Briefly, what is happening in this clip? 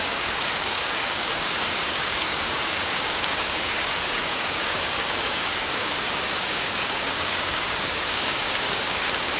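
Steady rain falling on a lake: an even, unbroken hiss that holds the same level throughout.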